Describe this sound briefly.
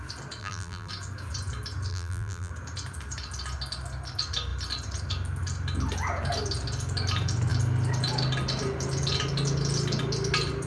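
Cooking oil heating in an aluminium wok, starting to crackle faintly and building slowly toward a sizzle as it gets hot.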